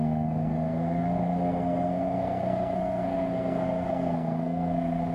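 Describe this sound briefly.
Off-road 4x4's engine running hard as it drives through deep mud.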